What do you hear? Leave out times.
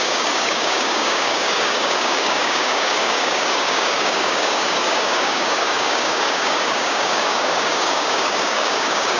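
Steady rush of water from a wide, low waterfall pouring over a rock ledge and the river riffles below it, an even hiss that does not change.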